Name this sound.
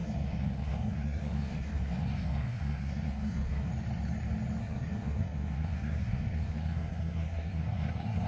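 engine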